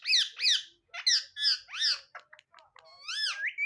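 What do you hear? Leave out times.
Indian ringneck parakeet squawking and chattering.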